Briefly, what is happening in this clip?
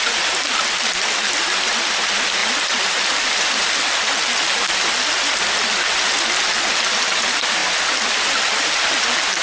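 Steady rain: an even hiss with scattered drop ticks, now and then a louder one.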